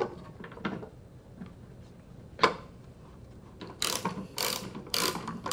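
Light clicks, then a socket ratchet wrench clicking in about five short runs, roughly two a second, as a wheel mounting bolt is tightened.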